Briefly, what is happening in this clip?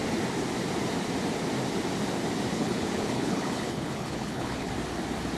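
Steady rushing of a creek spilling over a small cascade and rocky rapids.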